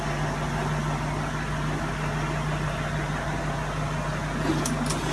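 Self-balancing hoverboard's hub motors humming steadily while it holds a standing rider upright, with a few faint clicks near the end.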